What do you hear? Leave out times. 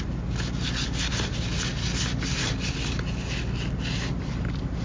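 A stack of Topps baseball cards being thumbed through by hand, the card edges sliding and flicking against one another in faint, quick swishes.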